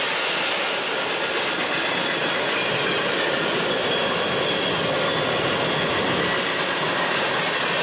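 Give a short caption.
Freight cars rolling past at close range, their steel wheels rumbling on the rails.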